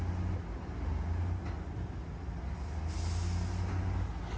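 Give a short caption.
Heavy diesel engines of dump trucks and a bulldozer running steadily with a deep drone.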